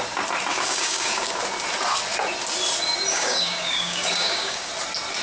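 Coloured pencils clicking and rustling as they are picked through to find the lilac one, with a few faint, brief bird chirps in the background.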